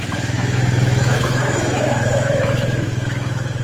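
A small engine running steadily with a low, pulsing hum that grows louder over the first second or two and then fades again, as if passing by.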